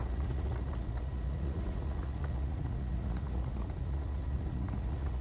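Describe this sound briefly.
Helicopter in flight with its doors off: a loud, steady rumble of rotor and engine, with a thin steady whine over it.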